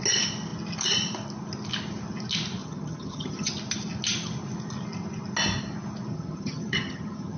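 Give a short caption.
Two metal forks clinking and scraping against a plate while tossing instant noodles: scattered, irregular clinks.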